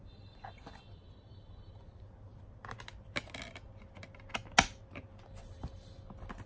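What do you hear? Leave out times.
Hands handling a clear plastic DVD case, its disc and paper booklet: a few sharp plastic clicks and snaps, the first as the disc is pressed at its centre hub.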